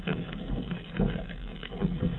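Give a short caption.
Outrigger canoe moving under paddle: water splashing and rushing along the hull.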